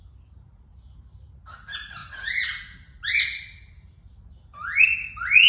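Female cockatiel singing: about four rising whistled calls in two pairs, the first pair about two seconds in and the louder second pair near the end.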